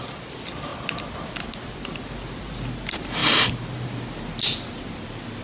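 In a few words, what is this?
lock pick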